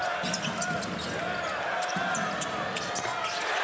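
A basketball being dribbled on a hardwood court, with short high sneaker squeaks, over steady arena crowd noise.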